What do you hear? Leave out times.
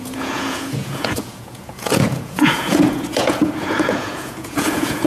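Sharp plastic clicks and knocks as a screwdriver pries the clips of a CFMOTO ATV's plastic airbox lid and the lid is lifted off.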